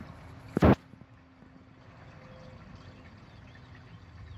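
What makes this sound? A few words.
underwater camera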